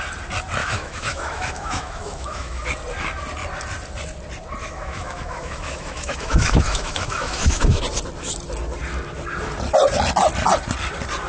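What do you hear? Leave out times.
Dog panting steadily and rapidly, close by, with a few short louder noises breaking in now and then.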